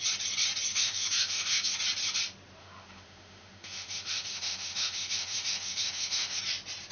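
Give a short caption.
Steel deba kitchen knife stroked rapidly back and forth on a wet whetstone, a continuous gritty scraping that grinds down an edge chipped from cutting bones.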